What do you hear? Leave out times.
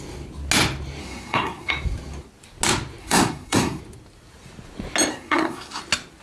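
Hand hammer blows and metal-on-metal clinks of blacksmithing on an anvil while a square steel bar is split with a hot chisel.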